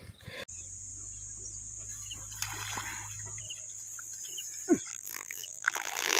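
A steady high-pitched insect drone, with a few faint chirps and a noisy swell of grass rustling near the end.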